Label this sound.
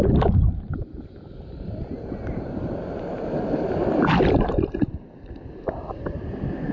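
sea waves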